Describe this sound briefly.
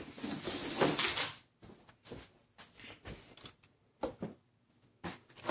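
A cardboard shipping box being opened by hand.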